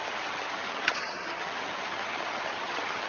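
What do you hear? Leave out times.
Steady hissing, rushing outdoor background noise with no clear pattern, broken by four sharp clicks.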